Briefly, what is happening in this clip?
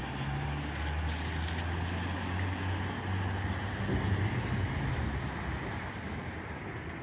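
Street traffic noise.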